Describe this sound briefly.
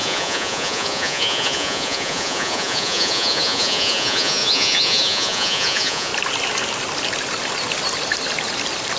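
Steady rushing of flowing water like a stream, with brief high chirp-like sounds now and then.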